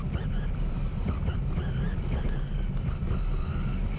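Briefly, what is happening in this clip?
Electric RC car motor whining, rising and falling in pitch with the throttle, over steady tyre and road noise.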